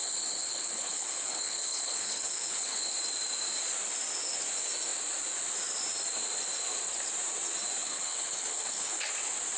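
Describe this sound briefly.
Steady high-pitched chorus of insects chirring in the fields.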